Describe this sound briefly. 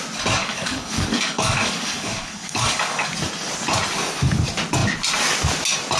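Irregular knocks, bumps and clatters on wood from people climbing a wooden ladder up through the tower's timber floors towards the belfry.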